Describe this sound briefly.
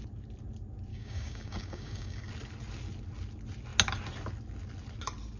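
Kitchen handling sounds: a handful of sharp clicks and knocks from utensils or dishes.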